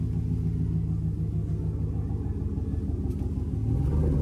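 Chevrolet Silverado's 6.0-litre V8 running with its muffler deleted, a deep steady exhaust rumble at idle. About four seconds in it is revved up briefly and gets louder.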